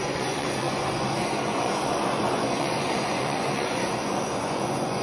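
Handheld gas kitchen blowtorch burning with a steady hiss of its flame.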